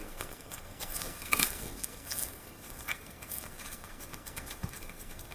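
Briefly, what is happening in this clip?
Plastic film and a plastic piping bag crinkling and rustling under gloved hands, with scattered light clicks and taps.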